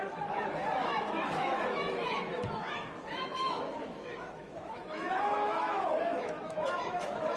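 Several men's voices shouting and calling out, overlapping, in a mostly empty football stadium: players and bench calling to each other during play, with the calls echoing off the empty stands.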